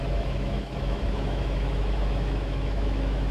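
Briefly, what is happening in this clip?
Steady mechanical hum of a machine running.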